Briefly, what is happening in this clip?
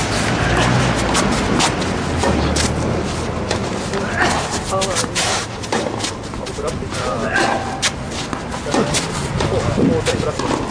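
Tennis ball struck back and forth with rackets in a rally, sharp hits at irregular intervals, with shoes scuffing on the court and voices in the background.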